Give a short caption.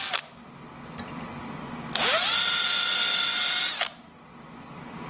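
Power drill boring pilot holes through a steel piano hinge's screw holes into pine.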